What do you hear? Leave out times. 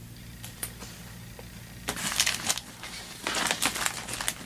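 Shopping bag crinkling and rustling as it is handled.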